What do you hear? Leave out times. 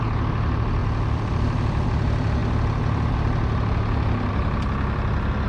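Ford 3000 three-cylinder 2.9-litre diesel tractor engine running steadily while working with a two-furrow mounted plough.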